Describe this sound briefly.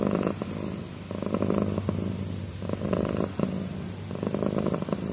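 Domestic cat purring softly and continuously while having its cheek scratched.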